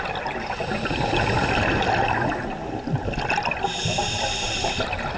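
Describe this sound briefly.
Scuba diver's regulator breathing underwater.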